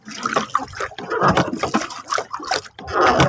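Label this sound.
water lapping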